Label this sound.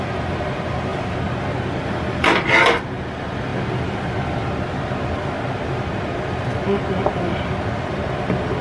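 skillet lid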